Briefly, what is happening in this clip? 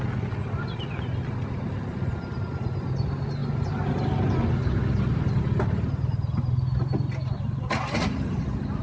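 Outdoor ambience.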